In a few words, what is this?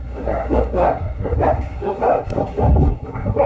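dog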